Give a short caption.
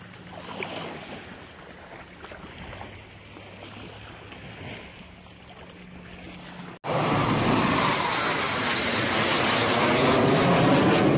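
Shallow water sloshing and splashing around a wading dog, with wind and a faint steady low hum.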